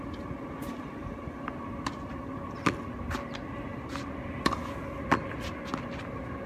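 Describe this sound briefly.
Tennis ball rallied against a concrete practice wall.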